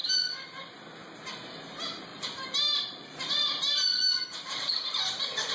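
Zebra finches calling: a series of short call notes, several in quick succession around three to four seconds in and more through the second half.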